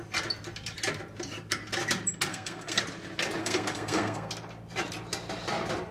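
Steel roofing panel and trim pieces being handled and bent by hand: irregular metallic clanks, taps and rattles, over a steady low hum.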